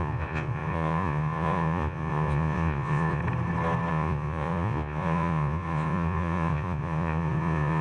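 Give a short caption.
Offshore racing powerboat's engine running at high speed, its note rising and falling as the boat rides the waves, over a rush of wind and water.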